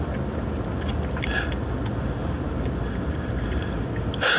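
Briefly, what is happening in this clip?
A young child chewing and biting a small snack, with faint wet mouth clicks, over the steady low drone of a car cabin.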